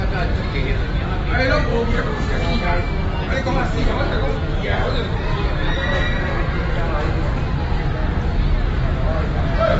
Jieshou Park, Banqiao Dist., New Taipei City - walking in the Park
Walking through the park, sound of the birds, traffic sound, Child